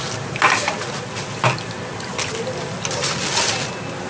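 Breaded skewers sizzling in a pot of deep-frying oil, with sharp metal clinks of tongs against a wire mesh strainer and the pot: one about half a second in, another a second later, and two close together near the end.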